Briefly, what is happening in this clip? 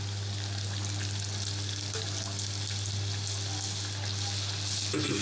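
Wheat-flour puris deep-frying in hot oil in a steel kadhai: a steady sizzle over a low hum.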